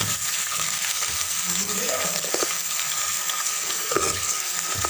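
Onion, tomato and spice masala sizzling steadily in hot oil in a metal pan, with a metal ladle stirring and scraping against the pan now and then.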